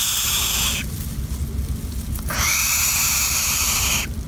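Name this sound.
bittern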